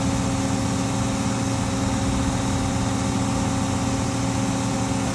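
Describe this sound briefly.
1976 Case 1570 tractor's diesel engine running steadily at one even pitch and level while pulling a five-bottom plow.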